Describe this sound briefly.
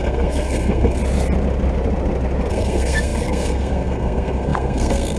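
Big-game lever-drag fishing reel ratcheting with a fast, even clicking while it is under load from a hooked bluefin tuna, with a few sharper clicks and a low steady hum underneath.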